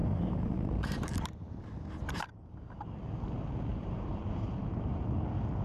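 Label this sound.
wind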